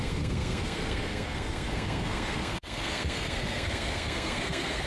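Small sea waves breaking and washing up on a sandy beach, with wind buffeting the microphone. The sound drops out for an instant about halfway through.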